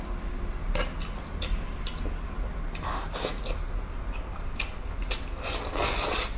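Close-up eating sounds: noodles slurped up off a fork twice, about two and a half and five and a half seconds in, with wet chewing clicks and the fork tapping the tray between, over a steady low rumble.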